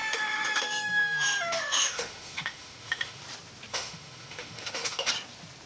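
A rooster crows once, a pitched call of about two seconds at the start, trailing slightly downward at the end. A metal ladle clinks several times against the stockpot and bowl as broth is ladled out.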